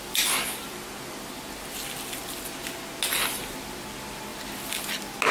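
Metal teaspoon scooping salt from a jar, three short scrapes and clinks, the last the loudest.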